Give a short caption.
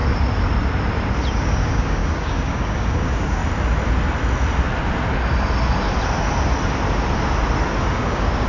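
Steady low rumble of city traffic, with faint high bird chirps now and then.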